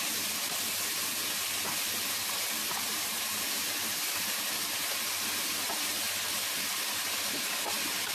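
Onions and shredded cooked chicken sizzling in butter in a stock pot, a steady hiss with a few light ticks as pieces of chicken are dropped in.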